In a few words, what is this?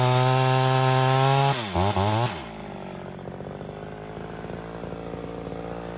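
chainsaw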